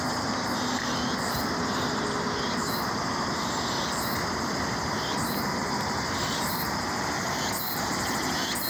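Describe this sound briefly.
Insects chirping in short, repeated high pulses over the steady hum of a distant city.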